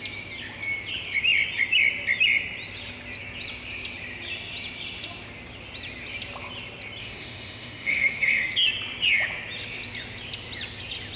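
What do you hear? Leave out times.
Birds chirping and twittering in quick, repeated trills.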